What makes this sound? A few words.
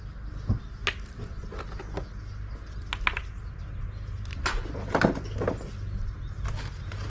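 rocks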